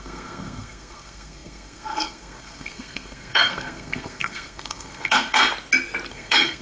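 Cutlery clinking against a plate as someone eats, a few sharp clinks spaced irregularly, most of them in the second half.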